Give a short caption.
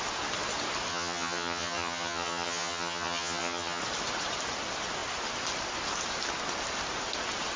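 Steady rain falling.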